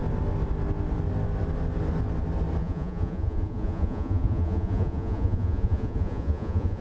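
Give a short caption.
Porsche 911 SC race car's air-cooled 3.0-litre flat-six under hard acceleration, heard from inside the cabin, the revs rising again and again through the gear changes.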